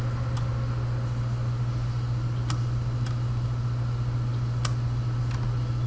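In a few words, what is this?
computer clicks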